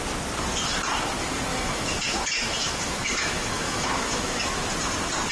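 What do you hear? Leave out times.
Tennis racquets striking the ball in a baseline rally.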